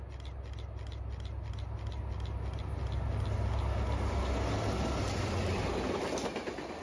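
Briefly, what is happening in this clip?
Two Amtrak P42 diesel locomotives approaching at speed.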